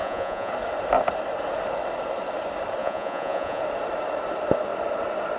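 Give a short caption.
Whitewater rapid rushing steadily, with a few brief sharp knocks scattered through.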